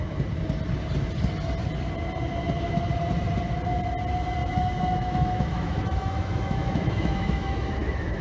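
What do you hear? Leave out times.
Class 377 Electrostar electric train running slowly past along the platform.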